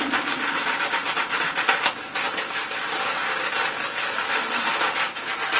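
Shaving brush working soap lather on a face: a steady wet scrubbing made of many quick strokes.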